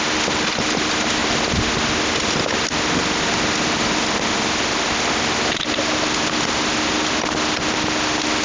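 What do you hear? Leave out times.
Scattered light clicks and knocks as the oak chair frame and pipe clamps are handled and set, over a steady even hiss with a faint hum.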